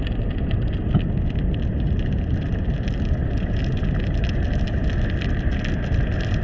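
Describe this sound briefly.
Underwater ambience through a camera housing: a steady low rush of moving water in a strong current.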